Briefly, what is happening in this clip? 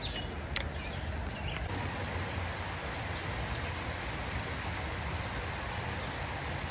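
Steady rush of flowing creek water.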